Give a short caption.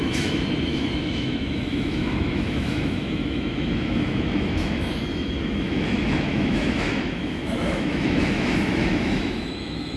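Interior running noise of a Korail Line 3 electric subway car (Woojin-built, IGBT-inverter trainset 395) travelling through a tunnel: a steady loud rumble of wheels on rail with scattered clicks and knocks.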